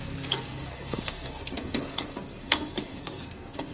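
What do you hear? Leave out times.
Wooden spatula stirring and scraping through a thick meat sauce in a metal wok, with scattered knocks against the pan.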